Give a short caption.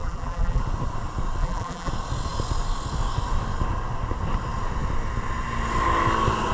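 A vehicle ride, most likely on a motorcycle: steady road and wind noise buffeting the microphone.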